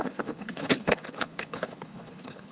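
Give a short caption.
Irregular small clicks, taps and rustles of hands handling plastic wiring connectors and loose wires behind a van's instrument panel.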